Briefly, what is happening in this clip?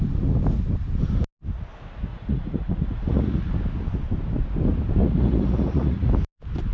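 Footsteps crunching over dry twigs and stones while wind rumbles on the microphone.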